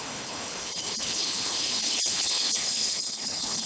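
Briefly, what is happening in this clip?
Union Pacific intermodal freight cars rolling past, their steel wheels squealing on the rails in several high-pitched tones.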